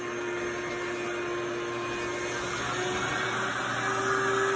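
An electric motor running with a steady whine, its pitch rising slightly about three seconds in.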